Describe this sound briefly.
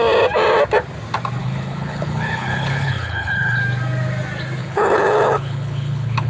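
Chickens calling.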